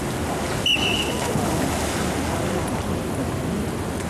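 A dolphin trainer's whistle gives one short blast about a second in, a single steady high tone lasting about half a second, over a low steady background hiss.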